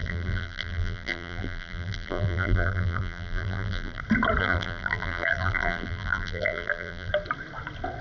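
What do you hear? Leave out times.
Underwater sound picked up by a submerged action camera: a low, muffled surge of moving water with frequent irregular clicks and taps.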